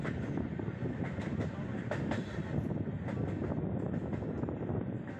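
Train running along the track, heard from an open carriage window: a steady low noise of wheels on rails, with scattered short clicks.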